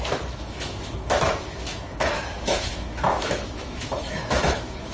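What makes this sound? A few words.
burpee landings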